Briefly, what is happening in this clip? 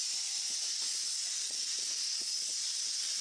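Steam hissing loudly and steadily from a 15-inch-gauge steam locomotive as it moves off, with steam blowing out low at the front from its open cylinder drain cocks.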